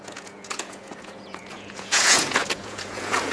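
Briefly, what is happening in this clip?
Two men scuffling in dry grass and brush: feet trampling and crunching through brittle vegetation, with dense rustling, crackles and knocks.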